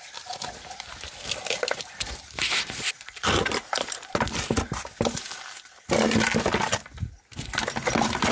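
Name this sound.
rocks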